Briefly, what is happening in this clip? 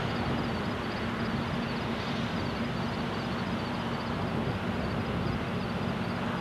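Steady outdoor ambience: a continuous low machinery hum under a fast, even, high-pitched pulsing that does not change.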